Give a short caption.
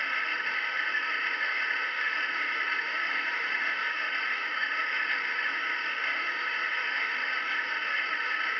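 Model GP35 locomotive's sound decoder playing a steady EMD diesel idle through a small onboard speaker, thin and with no deep bass.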